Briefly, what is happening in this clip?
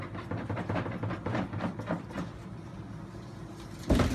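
Off-camera handling noises: a run of light knocks and rustles.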